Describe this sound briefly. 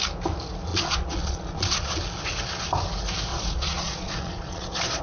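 Dough being kneaded by hand in plastic gloves in a cut-glass bowl: irregular crinkles, squishes and small clicks of the gloves, dough and glass, over a steady low hum.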